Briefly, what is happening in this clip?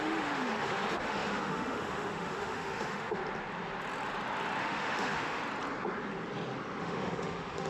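Steady wind and wheel noise of a ride along a paved street.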